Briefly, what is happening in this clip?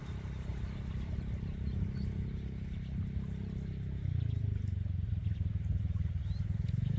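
A small engine running steadily.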